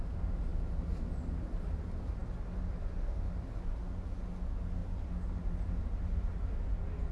Birdsong, wind in the surrounding trees, the rumble of traffic crossing the nearby toll bridge, trains passing along the mainline to London, aircraft and a group of ramblers (Spaced pair of Sennheiser 8020s on a SD MixPre6).